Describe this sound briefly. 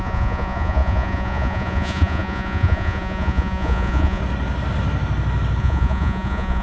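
Class 67 diesel locomotive's EMD two-stroke V12 engine working as the train pulls away: a loud, steady deep drone with a high whine above it that drifts slowly in pitch. Four short sharp clicks stand out.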